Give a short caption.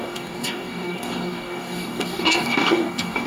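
Metal tongs clanking against a hot crucible and furnace as the crucible of molten metal is gripped and lifted out.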